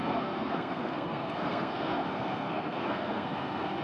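Jet airliner's engines, heard as a steady, even rush of noise that holds at one level.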